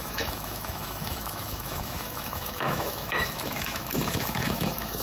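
Pot of chicken simmering steadily on the stove, with two sharp clacks about three seconds in and a few lighter knocks just after, from things being handled on the counter.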